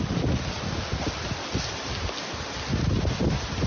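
Heavy rain pouring down in a steady hiss, with irregular low surges of noise underneath.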